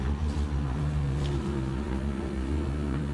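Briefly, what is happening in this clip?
A boat's engine running steadily under way, a low hum that holds one pitch, as the boat motors round to re-anchor.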